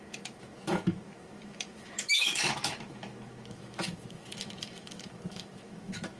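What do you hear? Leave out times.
Wooden cam clamps being loosened and lifted off a guitar top and set down: a string of irregular clicks, knocks and clattering, with a few squeaks.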